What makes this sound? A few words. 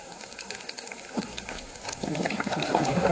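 diver bubbles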